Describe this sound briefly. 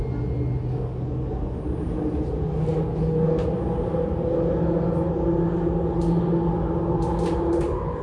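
MTR IKK-train (SP1900 electric multiple unit) running, heard from inside the car. There is a low rumble from the wheels and track.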